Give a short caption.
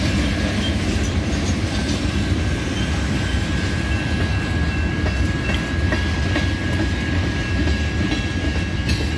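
Freight train cars rolling past close by: a continuous low rumble of steel wheels on rail. A thin, steady high-pitched tone runs over the rumble.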